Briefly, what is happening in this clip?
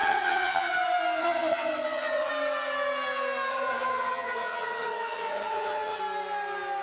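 Sentry 15V2T-B dual-tone outdoor warning siren sounding a steady alert tone, a loud chord of two pitches.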